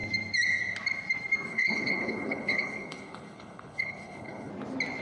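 Chalk writing on a blackboard, squeaking in a thin high tone that comes and goes with the strokes, with a few light taps. The squeak dies away about two and a half seconds in and comes back briefly near the end.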